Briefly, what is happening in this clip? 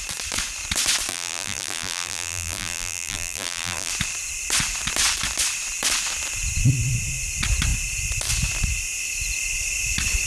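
A 280-shot repeater firework firing in rapid succession, shot after shot launching stars that break with sharp, loud cracks, the reports coming thick and fast.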